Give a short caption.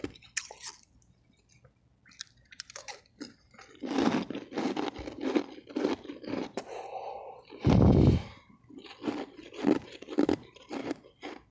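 Refrozen powdery ice crunched and chewed close to the microphone, in runs of crisp crunches with short pauses between mouthfuls.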